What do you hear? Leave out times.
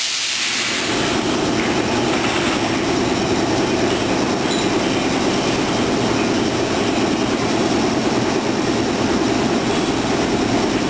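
Steady rumble of electric trains at a station platform.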